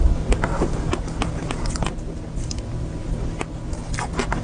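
Close-miked eating of soft cake: mouth and chewing sounds with scattered sharp clicks. A cluster of clicks near the end comes as a metal spoon scrapes and taps in a plastic dessert box.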